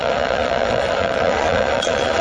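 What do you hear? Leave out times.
Kitchen sounds of making oatmeal: a spoon scraping and stirring in a pot.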